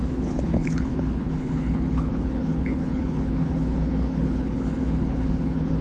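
Steady low machine hum, holding two low tones, with a few faint clicks as the air compressor's cylinder heads are turned by hand on their metal manifold.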